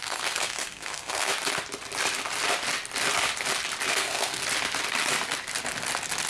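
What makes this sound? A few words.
plastic bag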